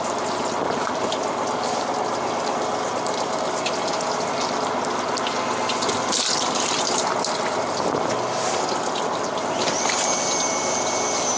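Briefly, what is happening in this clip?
Steady hum of a fishing boat's machinery, with water trickling and splashing, and a few sharp knocks from handling rod and tackle at the rail.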